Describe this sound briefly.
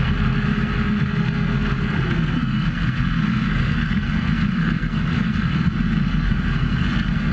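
New Holland CR8070 combine harvester running steadily while harvesting maize, heard from inside the cab.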